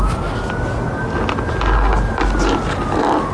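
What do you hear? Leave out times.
Emergency vehicle siren wailing: its pitch rises, holds.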